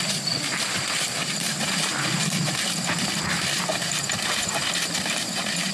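Hoofbeats of an American Paint Horse moving at a slow gait under a rider on sand arena footing: a run of soft, irregular clip-clops.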